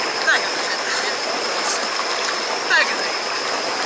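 Steady rush and splash of water churned behind a slow-moving Sea-Doo GTX personal watercraft, with a thin high whine running throughout. Two short high-pitched voice calls cut in, about half a second in and about three seconds in.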